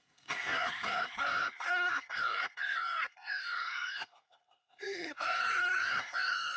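A person screaming in loud, very high-pitched repeated bursts, two or three a second, starting about half a second in and pausing briefly around the middle.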